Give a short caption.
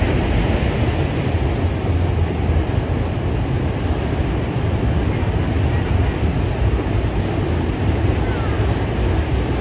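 Ocean surf breaking on a sandy beach: a steady rushing wash, with waves swelling louder a few times.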